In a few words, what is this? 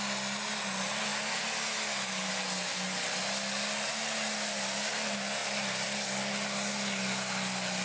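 tractor engine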